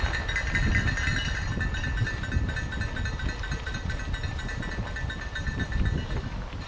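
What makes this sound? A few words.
bike riding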